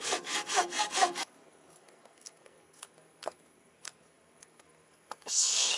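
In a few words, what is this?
hand saw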